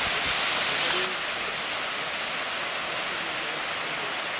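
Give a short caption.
Waterfall cascading over rocks into a pool, a steady rushing roar of falling water.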